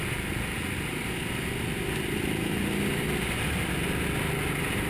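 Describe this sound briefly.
Motor scooter running at road speed in traffic, heard from the scooter itself: a steady engine and road rumble with wind noise, swelling and easing as it speeds up and slows.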